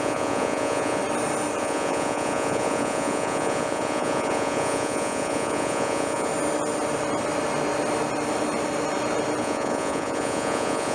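Tool post grinder's electric motor and wheel running steadily together with the engine lathe turning a heavy 3-jaw chuck, the wheel set inside the jaws to grind them true, making a steady machine hum with a couple of held tones.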